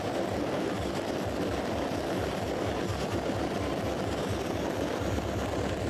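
Beehive fireworks, a rack of bottle rockets, firing in a continuous dense barrage: a loud, unbroken rush of noise with a fast low pulsing of about five a second.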